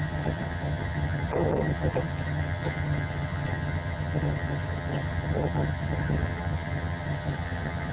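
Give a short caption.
Steady low background hum.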